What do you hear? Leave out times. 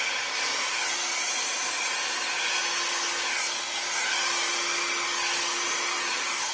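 Handheld electric hair dryer blowing steadily over wet acrylic pour paint to speed its drying.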